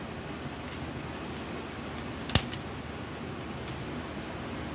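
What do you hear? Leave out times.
Steel lock picks and a tension wrench clicking and rattling against a clear acrylic practice padlock.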